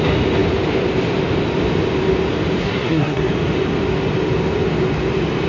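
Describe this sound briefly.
The inside of an R142 subway car running as it pulls into a station: a steady rumble with a held hum.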